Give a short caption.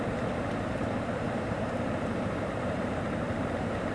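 Mercedes-Benz O-500RSDD double-decker coach cruising on the highway, heard from inside: a steady engine hum with tyre and road noise.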